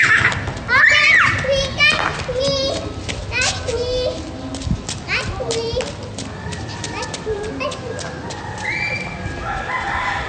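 Young children shouting and squealing high-pitched as they play, loudest in the first two seconds, then quieter scattered calls with faint short ticks in between.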